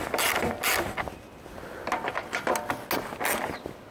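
Socket ratchet clicking as a 10 mm bolt on a lawnmower's recoil starter cover is undone: two sharp clicks in the first second, then a scatter of lighter clicks.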